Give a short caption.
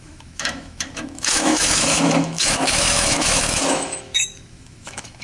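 Cordless power driver with a socket on an extension spinning out bolts from a steel frame.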